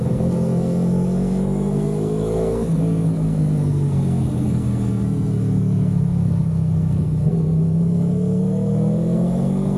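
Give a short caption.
A motor vehicle's engine running under way.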